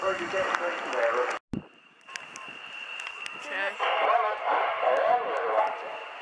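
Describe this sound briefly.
Fighter jet engines.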